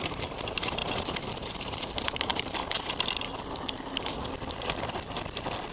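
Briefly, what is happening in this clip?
Titus FTM full-suspension mountain bike riding fast over a dirt and grass forest track, heard through a camera mounted on the bike: a steady rumble of tyres on the ground with constant fine rattling and clicking from the bike.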